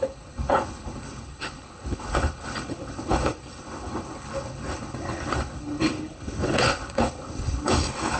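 Small plastic cabinet doors of a toy miniature kitchen being opened and closed by hand: light scattered plastic clicks and taps. The loudest is a sharp click about six and a half seconds in, with another just after, and a short rubbing sound near the end.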